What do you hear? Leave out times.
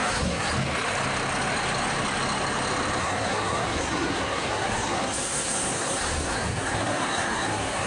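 Scania truck's diesel engine running as the truck manoeuvres slowly.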